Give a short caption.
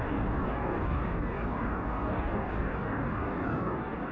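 Steady outdoor rushing noise with a deep rumble, no distinct events.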